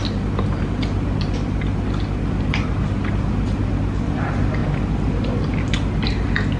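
Wet mouth sounds of chewing raw honeycomb and sucking honey off fingers: scattered small clicks and smacks over a faint steady hum.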